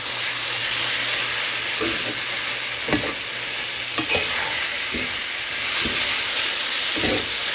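A thick soybean, potato and banana paste frying with spices in mustard oil in an iron pan, stirred with a spatula: a steady sizzle with a scrape of the spatula on the pan every second or so, as the mixture's water cooks off.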